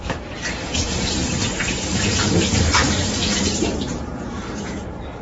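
Water running into a sink, coming on about half a second in, at full flow around the middle and stopping a little after four and a half seconds in.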